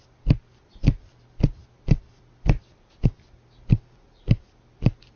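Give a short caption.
Clear protective film crinkling as it is peeled back from a diamond-painting canvas.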